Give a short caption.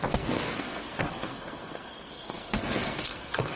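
Aerial firework shells bursting.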